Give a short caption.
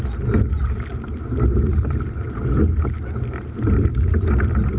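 Wind buffeting the microphone over water rushing past the hull of a coastal rowing boat under way.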